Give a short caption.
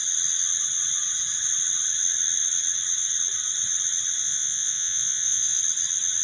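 A chorus of crickets trilling steadily: a continuous, high-pitched, finely pulsing buzz that does not let up.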